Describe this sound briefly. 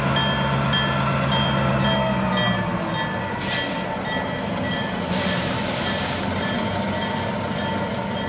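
EMD diesel locomotive passing with its train.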